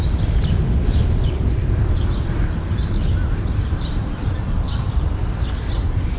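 Wind rumbling steadily on the microphone of a moving bicycle, with small birds chirping many times over it.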